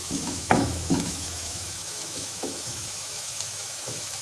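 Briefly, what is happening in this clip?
Chopped onion and green chillies sizzling in oil in a non-stick frying pan, lightly frying on a low flame.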